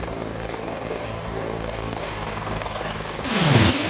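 Steady drone of a helicopter's rotor and engine. Near the end a loud swoosh with a falling pitch rises over it.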